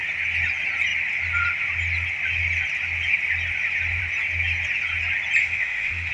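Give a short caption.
A large flock of 18-day-old broiler chickens peeping together in a dense, steady chorus of high calls.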